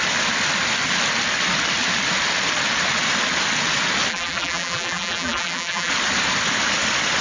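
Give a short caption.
Muddy storm runoff rushing through a culvert and pouring over a small drop into a woodland ditch, the channel swollen by a heavy downpour: a steady, even rushing of water.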